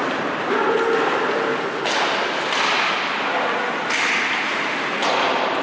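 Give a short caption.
Ice hockey play on an indoor rink.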